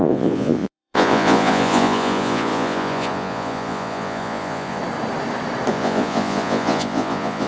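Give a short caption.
Steady rumble of passing vehicles.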